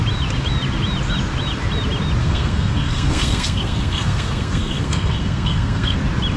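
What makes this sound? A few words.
bird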